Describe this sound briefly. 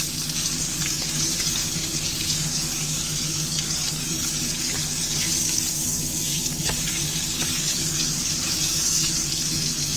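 Bone-in Angus beef steak sizzling steadily in a hot skillet, over a low steady hum.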